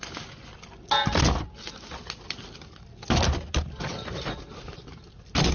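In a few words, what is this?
bag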